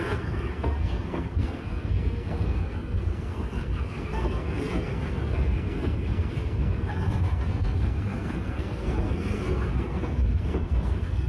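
QHAH coal hopper wagons of a freight train rolling past close by: a steady low rumble of steel wheels on rail, with occasional sharp knocks from the wheels and couplings.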